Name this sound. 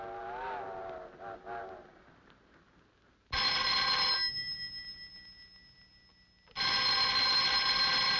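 telephone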